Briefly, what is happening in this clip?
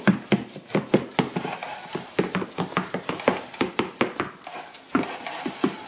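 Tortoise's claws clicking and scraping on a hardwood floor as it walks, mixed with a plastic toy pickup truck knocking and scraping on the floor. Many irregular sharp clicks.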